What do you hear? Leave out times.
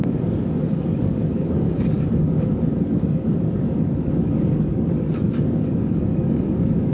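Steady cabin noise of an Airbus A320 climbing after takeoff: an even, deep rumble of engines and airflow heard inside the cabin.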